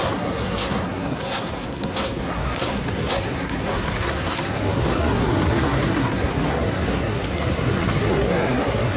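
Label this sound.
footsteps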